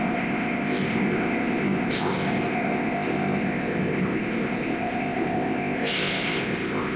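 Automatic tunnel car wash running: a steady rush of high-pressure water spray and machinery, with a steady whine that stops near the end. Short bursts of hiss come about one, two and six seconds in.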